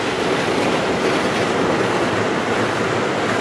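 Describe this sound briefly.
Automatic tunnel car wash heard from inside the car.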